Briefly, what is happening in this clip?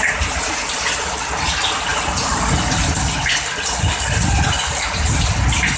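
Steady rain falling on puddled ground and a wet terrace: an even hiss with scattered drips and splashes.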